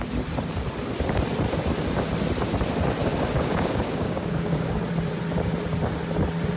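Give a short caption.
Motorboat engine running steadily at cruising speed, heard from on board, with wind buffeting the microphone and water rushing past the hull.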